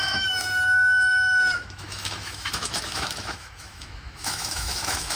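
A rooster crowing once: one held call of almost two seconds at the start, ending with a slight upturn.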